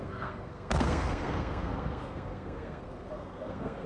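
Aerial cylinder firework shell bursting overhead: one sharp bang about half a second in, followed by a long rumbling echo that slowly dies away.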